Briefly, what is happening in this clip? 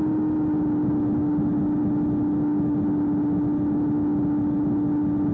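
Electric motor and propeller of a small FPV flying wing running at a steady cruise, a constant hum over rushing noise.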